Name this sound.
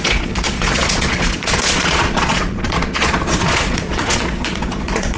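plastic bag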